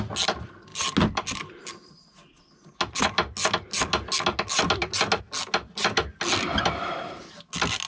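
Hand ratchet clicking as a fastener is turned by hand, in quick runs of sharp clicks, about four or five a second: a short run at the start, a pause, then a longer run through most of the rest.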